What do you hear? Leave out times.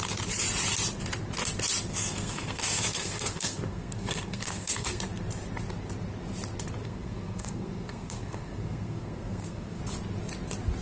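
Paper and plastic takeaway bags crinkling and rustling as they are handled and opened.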